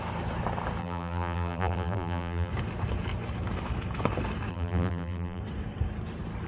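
SUV engine running steadily as it tows a small boat on a trailer across a shingle beach, with scattered crunches and clicks from stones under the tyres.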